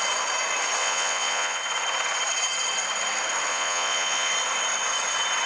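Puma military helicopter flying low and close, its twin turboshaft engines giving a steady high whine over a loud, even rushing noise.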